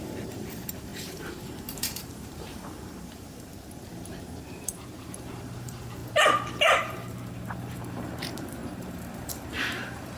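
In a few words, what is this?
dog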